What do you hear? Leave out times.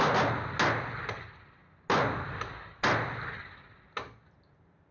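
Pistol shots in an indoor shooting range.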